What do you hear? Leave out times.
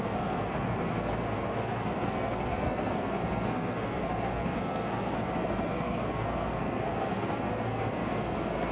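Steady drone of a Cessna 172's piston engine and propeller heard from inside the cockpit, with several low hums under a broad rush of airflow.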